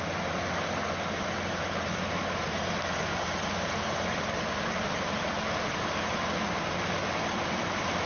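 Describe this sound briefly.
Volvo FM truck's diesel engine labouring under a heavy lowboy load of about 34 tonnes, growing louder as it approaches and passes.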